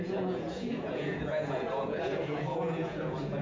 Soundscapes > Urban
Irish Pub
A small pub in Irland